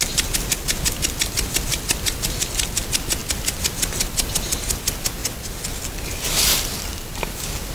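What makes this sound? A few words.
badger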